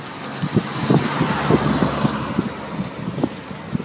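A car passing on the road, its noise swelling to a peak about two seconds in and then fading, over irregular low pops.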